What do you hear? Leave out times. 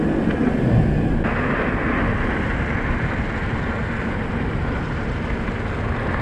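Mountain bike riding along a trail, filmed on a bike- or helmet-mounted GoPro.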